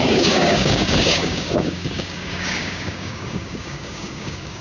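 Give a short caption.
A car driving, heard from inside the cabin: a steady low engine hum with road and wind noise.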